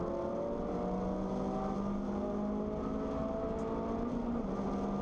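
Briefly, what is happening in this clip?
VW Lupo GTI Cup race car's four-cylinder engine at racing speed, heard from inside the cabin, revving up and dropping back at each gear change.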